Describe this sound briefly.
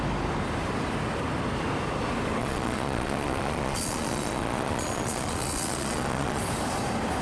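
CN 108 double-stack intermodal freight train rolling past: a loud, steady rumble of wheels on rail.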